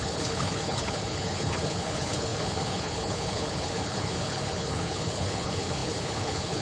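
Steady, even rush of an Airbus airliner's jet engines and cabin air system at taxi power, heard from inside the aircraft.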